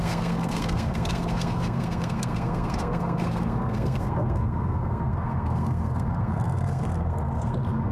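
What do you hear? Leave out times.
Steady road and engine rumble inside a car cruising on a highway, with a faint steady whine.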